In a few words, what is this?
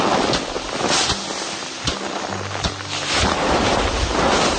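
knocks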